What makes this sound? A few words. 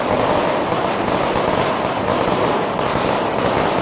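firecrackers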